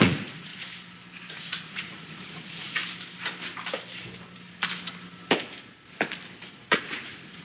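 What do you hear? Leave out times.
Footsteps and scattered knocks on a hard floor, irregular.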